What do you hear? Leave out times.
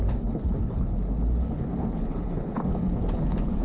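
2016 Jeep Wrangler Unlimited Rubicon crawling slowly down a loose rocky trail: its 3.6-litre V6 runs low under a steady rumble, with the tires crunching over rock and frequent small knocks and rattles.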